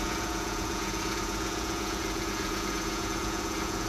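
Thyristor-controlled DC motor, coupled to a tacho-generator and a mechanical loading arrangement, running steadily at about 1000 rpm with a steady hum and a higher whine, while it is loaded toward 5 amps.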